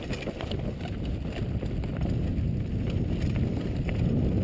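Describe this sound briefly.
Downhill mountain bike riding fast over a rocky dirt trail, heard from a helmet-mounted camera.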